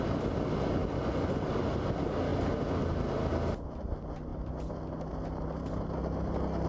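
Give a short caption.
Boat's Mud Buddy surface-drive mud motor running hard at speed, heard close up, with a loud hiss of spray from the prop's rooster tail over a steady engine drone.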